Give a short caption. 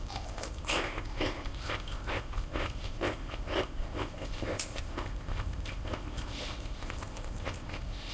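A person chewing and crunching crisp fried galunggong (round scad), with many small, sharp crunches scattered throughout.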